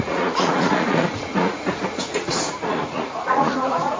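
Footsteps and knocks of someone walking with a handheld camera, with irregular clicks and handling noise.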